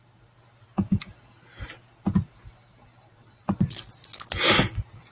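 A few soft computer mouse clicks, scattered singly and then in a quick run about four seconds in, followed by a short rustle.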